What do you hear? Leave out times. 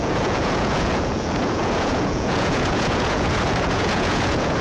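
Komatsu PC8000 mining excavator at work: a loud, steady machine noise heavily mixed with wind buffeting the microphone.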